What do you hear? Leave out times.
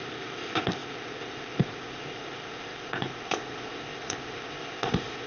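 Computer mouse button clicking.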